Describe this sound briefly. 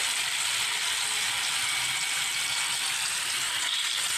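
Marinated mutton chops deep-frying in hot oil.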